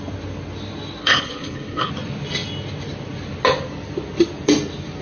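Sharp clinks and knocks of a stainless steel mixer-grinder jar and its plastic lid being handled and fitted in place, a handful of separate strikes.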